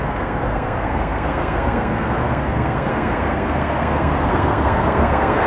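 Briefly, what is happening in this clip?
Night-time city ambience: a steady, distant hum of traffic across the city.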